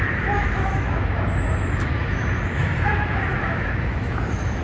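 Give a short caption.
Steady low outdoor rumble, with a few faint short bird chirps scattered through it.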